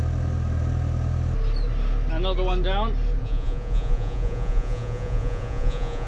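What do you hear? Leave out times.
Tractor engine running steadily under a constant hum.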